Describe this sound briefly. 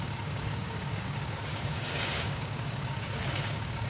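A heavy vehicle engine idling steadily, with a backup alarm beeping in two runs early on and a few short knocks later.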